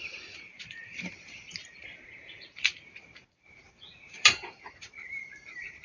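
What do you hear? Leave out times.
Birds chirping and singing steadily.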